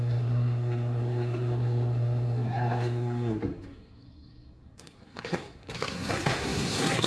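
Electric garage door opener running with a steady motor hum as the overhead door rises, cutting off about three seconds in. After a short lull, a large cardboard box scrapes and rasps as it is slid across an asphalt driveway.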